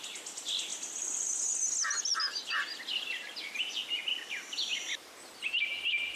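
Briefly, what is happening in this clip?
Several small birds chirping and singing.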